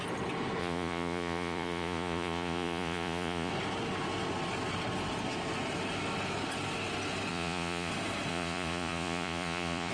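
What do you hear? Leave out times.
Hitachi crawler excavator working, its diesel engine running steadily under load with a steady whine over it as it digs and lifts soil with the bucket.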